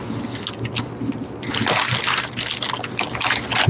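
Thin plastic bag of small plastic miniatures crinkling and crackling as hands pull it open, with sharp crackles about two seconds in and again near the end.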